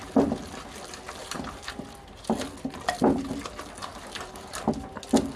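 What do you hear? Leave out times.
Kitchen utensils knocking and clinking irregularly against a bowl or baking pan, with wet dripping sounds of batter being handled.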